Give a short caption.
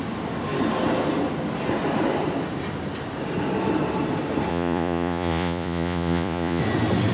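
Stuttgart Stadtbahn DT8 light rail train running past on steel rails, rumbling with thin, high wheel squeal.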